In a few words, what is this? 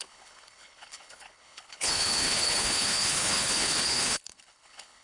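hair dryer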